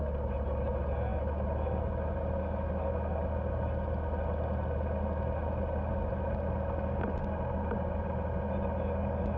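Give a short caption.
Golf cart running at a steady speed on pavement, its motor droning evenly with no change in pitch.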